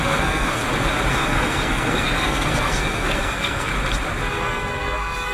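Steady road noise inside a moving car's cabin: tyre and engine rumble with wind, easing slightly near the end.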